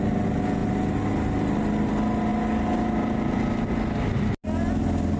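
Car engine running steadily while driving slowly, with a low drone heard from inside the car. The sound cuts out completely for a split second near the end.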